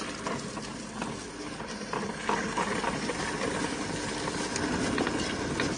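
Tabletop wet grinder running: its stone rollers turning in the spinning drum, grinding soaked fenugreek and urad dal into batter, with a steady hum and a few light knocks.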